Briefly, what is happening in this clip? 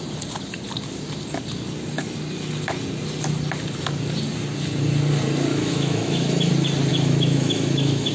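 Hands rubbing shampoo lather into a wet puppy's fur, a soft wet rubbing noise.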